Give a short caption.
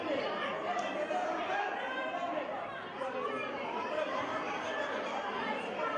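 Speech only: people talking, one voice carried over a handheld microphone, with chatter behind it.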